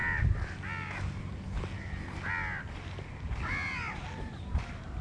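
Crows cawing: about four harsh calls at uneven gaps, over a low steady rumble.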